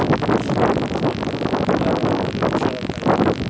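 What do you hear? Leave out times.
A man talking.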